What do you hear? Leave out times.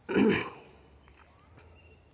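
Insects buzzing steadily at a high pitch.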